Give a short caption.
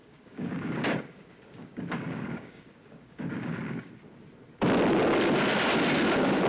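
A few separate sharp bangs.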